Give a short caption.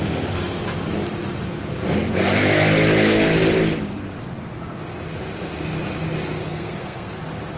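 Motor vehicle engines passing in the background over a steady low rumble.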